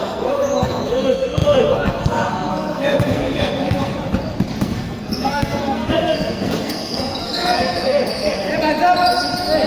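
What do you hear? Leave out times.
A basketball being dribbled and bouncing on a hardwood-style court during a game, with players' voices calling out, all echoing in a large hall.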